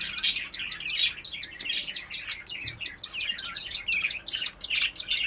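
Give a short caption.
Cockatiel chick's rapid, rhythmic begging chirps as its father feeds it beak-to-beak, a continuous stream of short high calls with a few louder ones.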